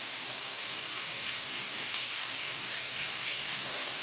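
Steady hiss of steam escaping from a pressure cooker.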